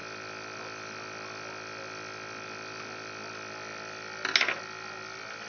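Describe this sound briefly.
Steady hum of a BGA rework station's heaters and fans while the laptop GPU is being heated.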